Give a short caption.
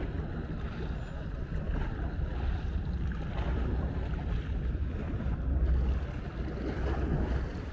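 Small lake waves lapping at the shore with wind buffeting the microphone in low rumbles, and a motorboat running in the distance.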